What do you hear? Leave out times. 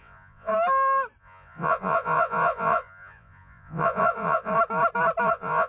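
Geese honking.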